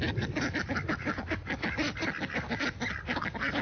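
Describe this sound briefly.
A flock of white domestic ducks quacking loudly and continuously, many short calls overlapping in quick succession.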